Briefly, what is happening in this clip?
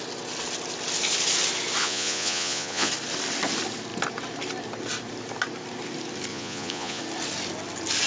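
Plastic bags crinkling and rustling as they are handled and packed into a cooler, with scattered sharp clicks and knocks from the plastic basket and cooler, over a faint steady hum.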